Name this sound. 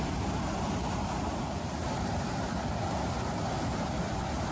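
fire hydrant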